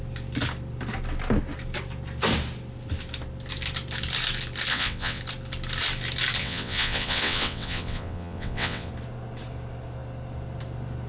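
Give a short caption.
Trading cards and their pack packaging being handled: irregular crinkling, rustling and sharp slides of cards against one another.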